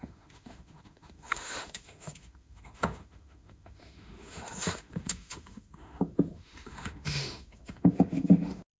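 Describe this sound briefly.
A pug crunching and chewing a freeze-dried venison treat: irregular spells of crisp crunching and crinkling.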